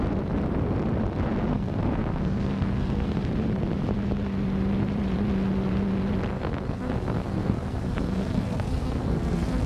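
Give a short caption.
3DR Solo quadcopter's electric motors and propellers humming steadily, heard from the camera on board, with a faint high whine and a pitch that wavers slightly as the drone manoeuvres. Wind noise rushes on the microphone.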